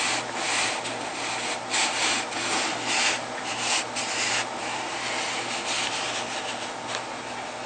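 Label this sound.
cardboard box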